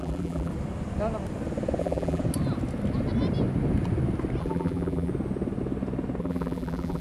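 Water-bombing helicopter's rotor beating steadily and rapidly, with faint voices in the background.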